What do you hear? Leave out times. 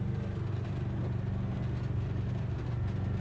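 Kubota RTV utility vehicle's engine running steadily at low speed as it drives slowly over grass, heard from the driver's seat.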